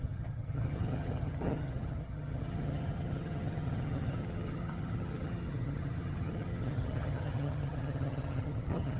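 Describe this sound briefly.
2017 Harley-Davidson Road Glide Special's Milwaukee-Eight V-twin engine running at low speed in traffic, its pitch rising and falling gently as the bike pulls away and slows.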